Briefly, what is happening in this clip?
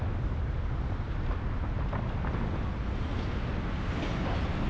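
A car driving along: a steady low rumble of road and wind noise, with faint sounds of traffic around it.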